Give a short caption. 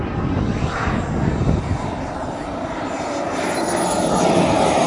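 A model jet's gas turbine whining as a radio-controlled BAE Hawk comes in to land and passes close.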